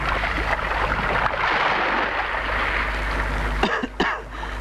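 Steady rush of sea water and wind, then a man coughing a few short times near the end, a sign of illness.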